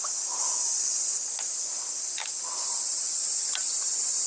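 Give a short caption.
A steady, high-pitched chorus of insects.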